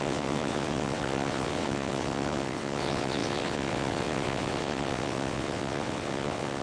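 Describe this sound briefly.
Steady rushing of a flowing stream.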